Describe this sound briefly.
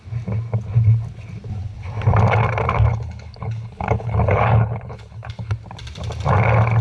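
A person breathing hard.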